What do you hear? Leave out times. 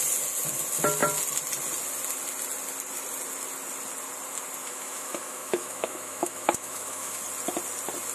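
Chopped onions frying in hot oil in a stainless steel pan: a steady high sizzle that swells a few times, with a spatula clinking against the pan now and then. A faint steady hum runs underneath.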